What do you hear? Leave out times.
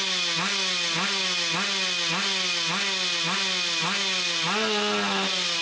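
Drag-racing motorcycle engine on a stand being revved again and again.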